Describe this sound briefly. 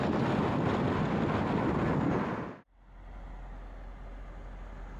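Loud wind and road noise rushing over the microphone in an open-top car at speed.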